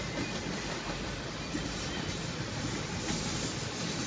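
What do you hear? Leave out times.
Double-stack intermodal well cars of a freight train rolling past, with the steady noise of their steel wheels running on the rails.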